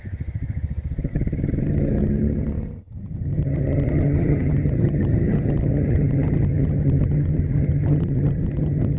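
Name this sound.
motorcycle engine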